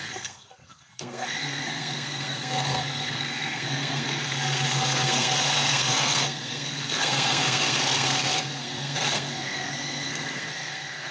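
Bench drill press running, its bit boring into a hard ebony block. The motor hum cuts out briefly and comes back abruptly about half a second in, the cutting noise grows louder in two spells in the middle as the bit is fed into the wood, and it dies away near the end.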